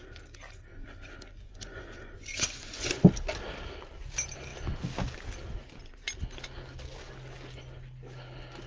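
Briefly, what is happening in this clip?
Metal rigging hardware clinking and jingling with dry brush rustling, as recovery rigging is hooked around a wheel of a crashed car. There are scattered small clicks and a few sharper clinks.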